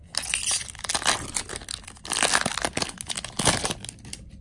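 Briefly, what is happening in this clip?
A Magic: The Gathering foil booster-pack wrapper being torn open and crinkled.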